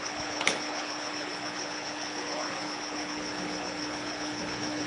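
An insect's steady, evenly pulsing high trill over a faint low steady hum, with one short click about 0.5 seconds in.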